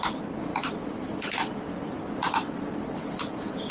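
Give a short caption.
Computer keyboard keys pressed in short, irregular clusters.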